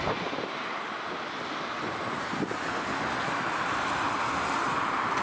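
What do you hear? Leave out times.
Boeing 777 freighter's GE90 turbofan engines running at taxi power close by: a steady jet whine with several held tones over engine rush.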